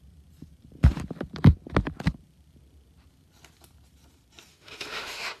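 Handling of a spiral-bound paper notebook: a quick run of five or six thumps about a second in, then a short rustle of a page being turned near the end.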